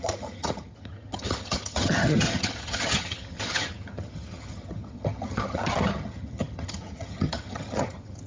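Cardboard hanger box of trading cards being handled and torn open by hand: scattered rustling, tearing and light taps, busiest about one and a half seconds in and again about five and a half seconds in.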